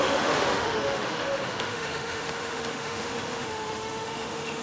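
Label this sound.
car engine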